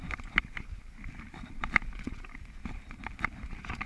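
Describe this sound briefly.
Mountain bike riding fast over a dirt singletrack: a steady rumble of tyres and rushing air, broken by frequent sharp clacks and rattles as the bike jolts over bumps.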